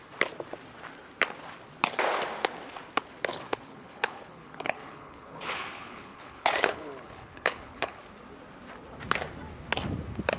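Baseball practice: irregular sharp cracks and pops of balls being hit and caught in gloves, about every half second, with players calling out now and then.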